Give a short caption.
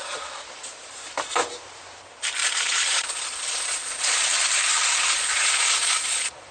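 A few sharp clicks and taps.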